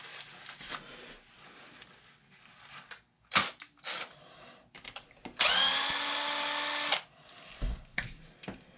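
Cordless drill-driver with a hex bit running steadily for about a second and a half, a little past halfway through, backing out a shock mounting screw on an RC truck. A few short clicks and knocks of handling come before and after it.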